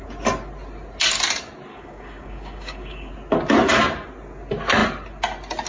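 Plastic clicks and knocks from a laser printer's casing parts being handled and fitted, a series of separate sharp knocks with the loudest cluster about three and a half seconds in.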